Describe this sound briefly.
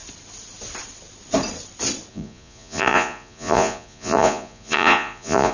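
Kitchen utensil work at the stove: a sharp knock and a few scattered knocks.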